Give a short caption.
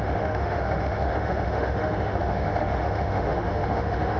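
Supercharged inboard boat engine idling steadily, a low even rumble.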